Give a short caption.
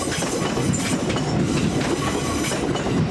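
Level-crossing warning bell ringing in a steady repeating pattern as a JR Kyushu 787 series electric train passes close by. The passing train's wheel and running noise.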